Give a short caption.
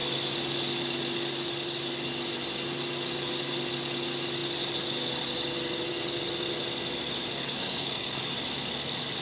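Terra-Gator self-propelled slurry applicator's diesel engine running steadily up close.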